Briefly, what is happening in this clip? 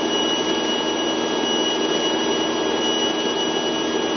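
Light airplane's engine and propeller droning steadily in flight, with rushing air noise and a thin, steady high whine on top.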